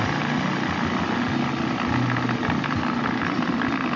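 Electric food processor running steadily, its motor driving the blade through a thick nut paste being blended into a pâté.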